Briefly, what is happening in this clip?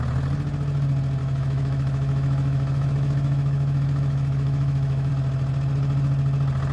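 Dynahoe 160 backhoe engine running steadily.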